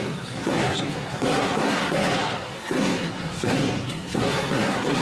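Basketball dribbled on a hardwood court in an arena: about eight bounces a little under a second apart, each with a short echo.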